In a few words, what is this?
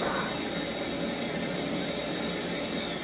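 hand dryer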